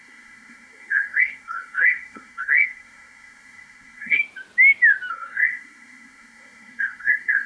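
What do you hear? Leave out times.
A person whistling: a single clear tone sliding up and down in short, wavering phrases with pauses between.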